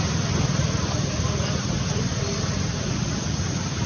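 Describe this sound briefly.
Steady outdoor background noise.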